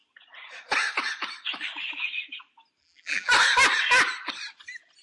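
People laughing hard in two bursts, the second, about three seconds in, the louder.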